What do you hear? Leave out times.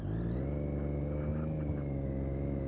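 Triumph Daytona 675's three-cylinder engine pulling at a steady pitch under light throttle.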